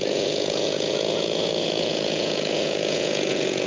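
Engines of a large radio-controlled B-25 Mitchell model running in a steady, even buzzing drone as it taxis on grass.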